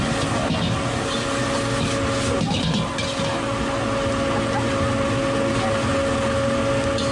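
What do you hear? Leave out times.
Metal wok spatula scraping and clattering against a wok as fried rice is stirred and tossed over a gas burner.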